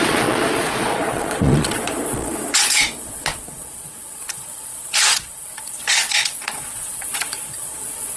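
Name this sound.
rifle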